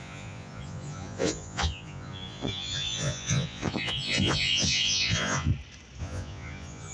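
Birds chirping in a busy burst of calls from about two and a half to five and a half seconds in, mixed with several sharp clicks.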